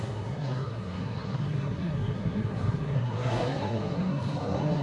Delancey St, New York, NY, USA - Commuting during COVID-19
Delancey Street/Essex Street train station.
This station connects F, J, and M train lines with people commuting to work from Brooklyn, Queens, and Coney Island. As a result, this station tends to be very crowded, especially during rush hour. This recording captures the soundscape of the station at 6:40 am (close to rush hour) emptied of people due to the Covid-19 quarantine.
Zoom h6
New York, United States of America